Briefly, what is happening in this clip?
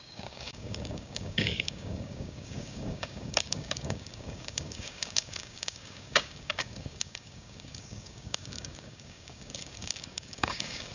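Wood campfire crackling, with frequent sharp pops and snaps.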